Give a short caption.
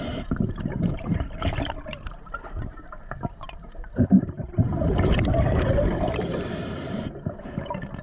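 A scuba diver breathing through an Atomic regulator underwater: about five breaths, each a burst of hiss and bubbling exhaust, over a steady churning rumble of water.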